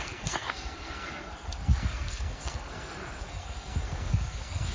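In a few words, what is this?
wind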